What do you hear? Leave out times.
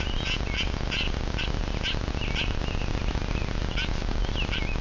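Birds calling.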